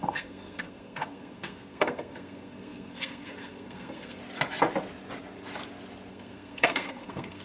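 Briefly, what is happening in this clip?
Metal fork and spatula scraping and clinking against a disposable aluminium foil roasting pan as baked Cornish hen halves are turned over: a scattering of separate knocks and scrapes.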